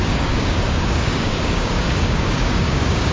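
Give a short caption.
Steady rushing of a waterfall and whitewater rapids, an even full roar of falling and tumbling water without breaks.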